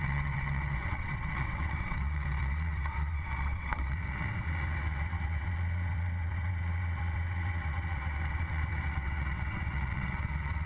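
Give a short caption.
KTM 990 SMR's V-twin engine, heard close up at the exhaust, running under way. Its note steps up and down in pitch several times as the throttle opens and closes.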